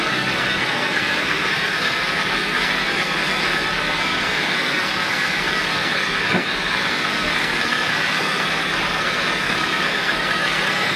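Homemade band sawmill running idle, not cutting: a steady machine hum with a constant whine, and one sharp knock about six and a half seconds in.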